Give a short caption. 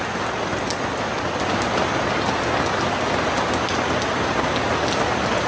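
Heavy rain falling steadily.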